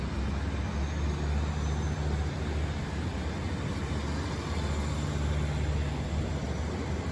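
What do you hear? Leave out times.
Taiwan Railway DR2800-series diesel multiple unit pulling out, its diesel engines running with a steady low drone under the noise of the passing cars.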